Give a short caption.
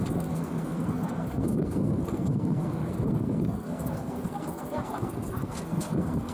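Wind buffeting the camera microphone in uneven low rumbling gusts, with indistinct voices of people nearby.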